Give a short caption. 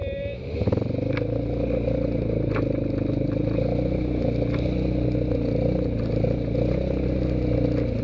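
ATV engine running at low speed on a trail, a steady rumble that shifts only a little in pitch.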